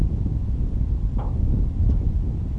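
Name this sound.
wind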